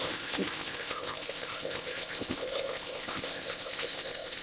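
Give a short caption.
Water from a hose spraying and splattering against a scooter's CVT housing and underside.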